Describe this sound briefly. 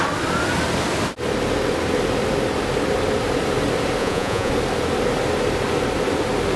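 Car wash air-wiper dryers running: a steady, loud rush of blown air with a low fan hum underneath, as the inflated blower bags push water off a car's side.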